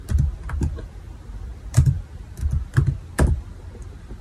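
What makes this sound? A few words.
computer mouse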